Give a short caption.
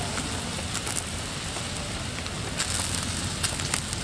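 Fish roe sizzling on a hot flat stone over a wood-ember fire, a steady frying hiss with scattered small pops and crackles.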